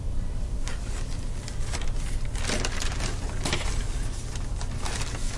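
Rice-paper sheets rustling as painted sheets are handled and shifted by hand, a few soft separate rustles over a low steady hum.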